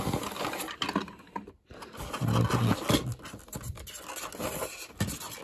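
Plastic parts of a 1986 Transformers Ultra Magnus toy scraping and rubbing against a styrofoam packing insert as they are worked out of it by hand, with irregular scrapes and small clicks and a brief pause a little past one and a half seconds in.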